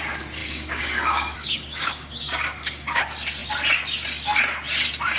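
A rapid run of short, sharp animal calls, about three a second, that cuts off abruptly at the end.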